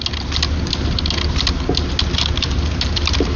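Typing on a computer keyboard: quick, irregular key clicks over a low steady hum.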